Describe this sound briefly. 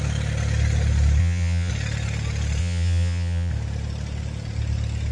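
Cessna 172 Skyhawk's four-cylinder Lycoming engine and propeller at full power on take-off.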